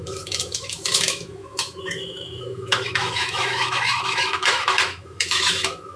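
Metal spoon stirring thick curd raita in a plate, scraping against it in short strokes that come in bursts of a second or so.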